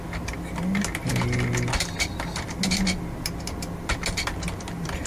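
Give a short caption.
Typing on a computer keyboard: irregular runs of key clicks.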